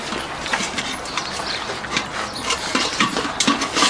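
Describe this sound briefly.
A litter of bulldog puppies feeding from stainless steel saucer-shaped puppy pans: a busy run of irregular clinks, knocks and scrapes of the metal pans, with chewing and paws on the paving.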